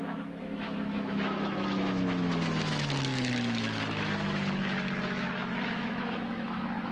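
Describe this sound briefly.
P-51D Mustang's Packard-built Merlin V12 engine as the fighter makes a fast pass.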